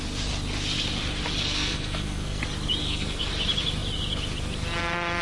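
Bees buzzing in flight around flowers, with one louder pitched buzz passing close about four and a half seconds in.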